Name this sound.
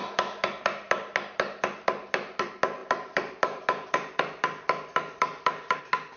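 chisel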